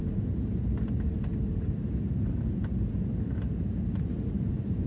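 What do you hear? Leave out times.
Steady low rumble of jet engines and airflow heard inside the cabin of an Airbus A320-family airliner on final approach, with a thin steady hum above it and a few faint rattles.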